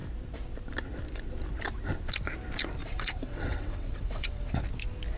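Biting into and chewing a flaky rose-flavoured flower pastry close to the microphone, with irregular crisp crackles from the flaky layers.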